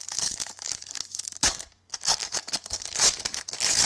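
Shiny foil wrapper of a 2011 Playoff Contenders football card pack being torn open and crinkled by hand: dense crackling in two spells, with a short pause about two seconds in.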